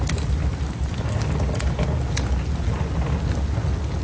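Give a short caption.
Wood fire crackling with a few sharp pops, over a steady low rumble of wind.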